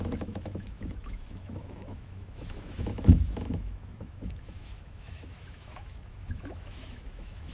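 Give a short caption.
Knocks and thumps on a plastic fishing kayak's hull over a steady low rumble while a hooked bass is reeled in to the boat.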